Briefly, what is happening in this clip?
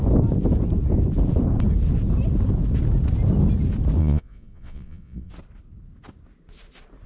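Loud wind buffeting the microphone on an exposed snowy ridge.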